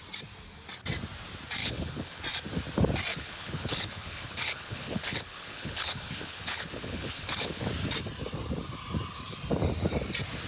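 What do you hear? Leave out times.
Spray gun hissing steadily as it sprays closed-cell polyurethane foam onto corrugated roof sheets.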